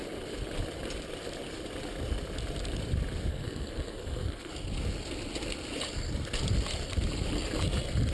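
Wind rushing over an action camera's microphone, mixed with the rumble and rattle of a downhill mountain bike riding fast over a rough stone and dirt lane; the low rumble grows stronger about two seconds in.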